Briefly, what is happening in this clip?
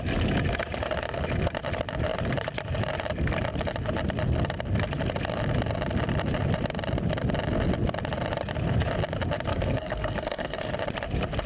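Mountain bike rolling fast down a loose gravel and dirt trail, picked up by a seatpost-mounted GoPro right above the rear tyre.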